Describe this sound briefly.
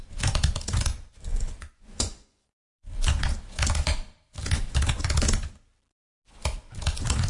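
Typing on a computer keyboard.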